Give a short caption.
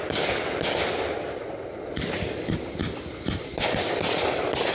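Consumer fireworks cakes firing: a quick succession of launch thumps and bursting breaks.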